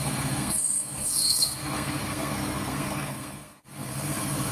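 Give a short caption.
Mini lathe running, a steady motor hum with a high whine that comes and goes, as the tool takes a light cut on a spinning acetal (Delrin) bushing.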